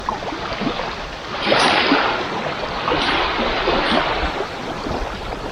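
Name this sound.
water waves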